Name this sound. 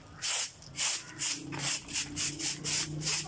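broom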